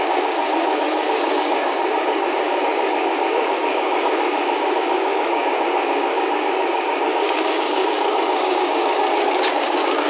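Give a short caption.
Engine running steadily while diesel is pumped from a tanker into an excavator.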